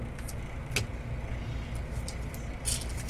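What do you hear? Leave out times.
Trading cards being handled by hand: scattered light clicks and flicks of card stock at irregular moments over a steady low hum.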